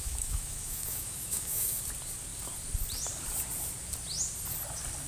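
Outdoor rural ambience: a steady high-pitched insect drone, with a few short rising chirps about two and a half and four seconds in. Low thumps and rumble run underneath.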